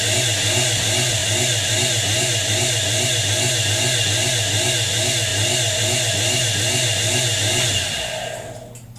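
Homemade electric motor-generator rig running: a steady electric-motor hum and whine with a regular warble about two or three times a second, then winding down and stopping near the end.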